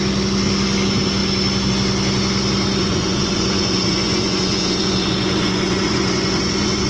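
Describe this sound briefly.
Fishing boat's engine running steadily with a low, even hum.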